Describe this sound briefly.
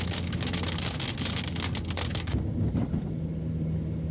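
Road noise inside a moving car: a steady low engine and tyre rumble with a hum.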